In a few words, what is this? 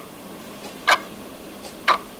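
alarm clock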